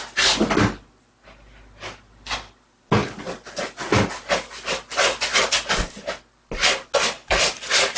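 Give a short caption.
A cat scratching and digging in a litter box, rasping scrapes of litter in irregular quick strokes.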